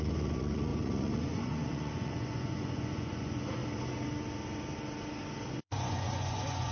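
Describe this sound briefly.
Chopped straw pressing and bagging baler and its feed conveyor running.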